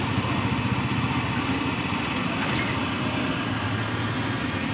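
A motor vehicle engine running steadily, with street traffic noise.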